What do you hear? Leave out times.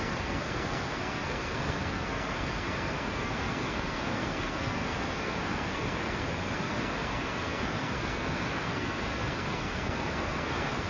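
Steady rain falling on the water and on the kayak's deck: an even, unbroken hiss.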